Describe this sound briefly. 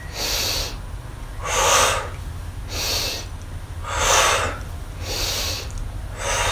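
A woman doing fast rhythmic breathwork.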